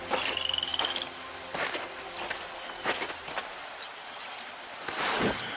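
Footsteps on grass, with jungle ambience of steady insect chirring. A single short bird whistle rises slightly about half a second in.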